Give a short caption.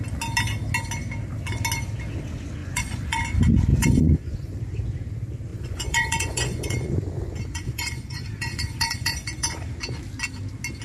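Small bells on grazing water buffalo clinking irregularly as the animals move, over a low, steady wind rumble.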